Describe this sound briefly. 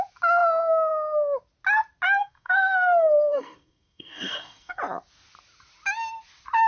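A child's voice imitating a dog: clusters of short high yelps alternating with longer whines that slide down in pitch.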